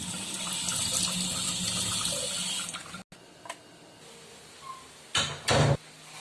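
Kitchen sink faucet running, water splashing as it pours into a mouth, for about three seconds before it stops. Near the end come two loud thuds, close together.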